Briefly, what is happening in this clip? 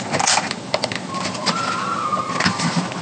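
Flat-blade screwdriver prying along the seam of a Dell laptop battery's plastic case: scattered sharp clicks and ticks of plastic on plastic as the clip locks are worked loose.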